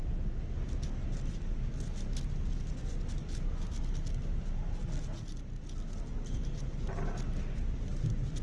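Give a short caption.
MoYu AoShi WR M 6x6 speedcube being turned rapidly: a stream of quick plastic clicks and clacks, over a steady low background rumble.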